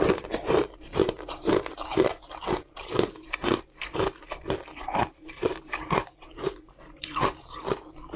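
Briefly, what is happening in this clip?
A thick disc of frozen coloured ice being bitten and crunched between the teeth.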